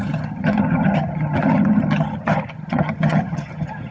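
Scuffling and rustling in a leafy hedge, then three sharp knocks about two and a half to three and a half seconds in.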